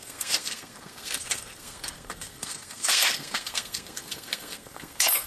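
Charcoal briquettes burning in a small folding steel fire stand, crackling and popping irregularly as sparks fly. There is a louder rush about two and a half seconds in and another sharp burst near the end.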